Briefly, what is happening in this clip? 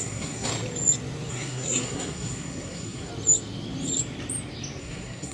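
Winter wren nestlings begging for food at the nest box: short, very high-pitched chirps repeated at irregular intervals.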